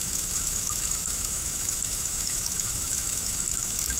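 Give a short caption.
Rainstick: a faint, steady trickling hiss of its beads falling through the tube, with many tiny scattered clicks.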